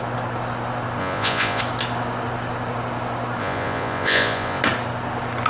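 Sharp metal clicks from a ratchet handle and bottom bracket tool as a thread-together bottom bracket is tightened to torque: a quick cluster of four about one and a half seconds in, a louder ringing click just after four seconds, then two fainter ones. A faint steady hum lies underneath.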